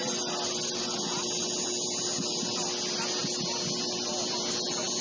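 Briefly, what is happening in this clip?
A steady electrical hum with a constant high-pitched whine over it.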